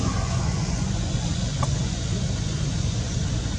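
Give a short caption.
Steady background rumble and hiss, strongest in the low end.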